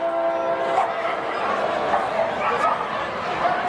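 A wooden baseball bat cracks against a pitched ball right at the start, sending it into the air for a fly ball. Over it a steady held tone sounds for about the first second, and voices from the stands carry on after it.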